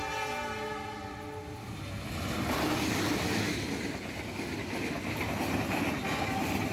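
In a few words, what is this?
train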